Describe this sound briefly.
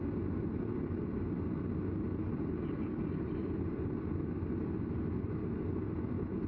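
Cabin noise of a jet airliner taxiing, its engines at low taxi power: a steady, unchanging low noise.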